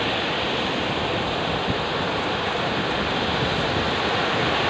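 Heavy surf breaking and washing up the shore in a strong storm wind: a steady rushing wash with low wind rumble on the microphone.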